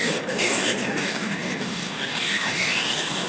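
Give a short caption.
Electric radio-controlled monster trucks driving, their motors and gears whining in pitches that rise and fall with the throttle.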